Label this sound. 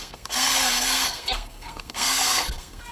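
RC car motor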